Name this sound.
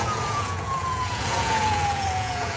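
siren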